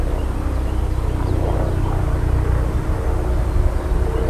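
Low, steady diesel engine rumble from the CSX train's approaching CW44AC locomotives, with a few faint bird chirps.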